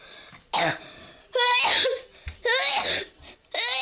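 A child's voice in about five short, loud bursts: rough cough- or throat-clearing-like sounds mixed with sliding, pitched vocal noises, not words.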